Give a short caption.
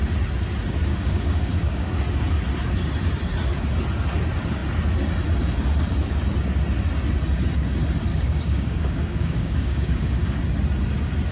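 Freight train cars (covered hoppers and boxcars) rolling past.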